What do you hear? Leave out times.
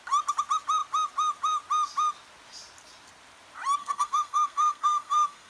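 Zebra doves (perkutut) calling.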